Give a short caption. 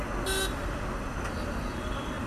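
Road traffic in a jam: a steady low rumble of engines and wind.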